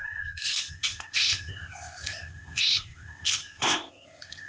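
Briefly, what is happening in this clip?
Steel spoon scraping sticky sesame-and-jaggery mixture out of a metal kadai onto a steel plate: a run of short, irregular scrapes and clinks of metal on metal.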